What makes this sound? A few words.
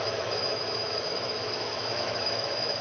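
belt sander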